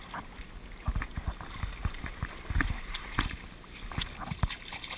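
Fast stream water rushing and gurgling around the wader's legs, broken by irregular low knocks and splashes as a landing net holding a small bass is handled at the water's edge, the loudest near the end.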